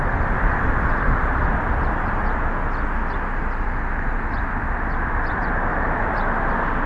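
Steady rumble and hiss of a car driving, with faint short bird chirps at times from about two and a half seconds in.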